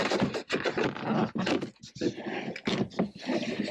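Tesla Model 3 plastic dashboard trim strip at the base of the windshield being pulled up by hand, with a run of sharp clicks and scraping as its retaining clips let go.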